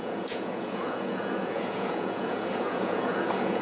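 Chopped red pepper pieces dropped by hand into a mixing bowl: one light tap about half a second in, then soft handling over faint steady room noise.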